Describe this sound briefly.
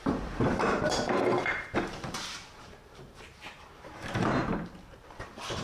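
Irregular thunks, knocks and scrapes from a jointer's steel stand being shifted and set onto a mobile base over an OSB board, with a wooden 2x4 knocking about.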